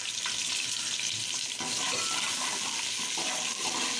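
Chopped onions sizzling in hot oil in a metal pot, stirred with a metal ladle that gives a few light knocks against the pot.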